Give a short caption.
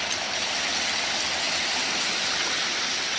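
Shallow, rocky mountain stream flowing steadily over and between stones.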